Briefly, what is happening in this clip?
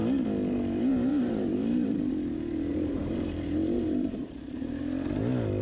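Hard enduro dirt bike engine revving up and down in constant quick bursts of throttle as the rider works the bike up a technical climb.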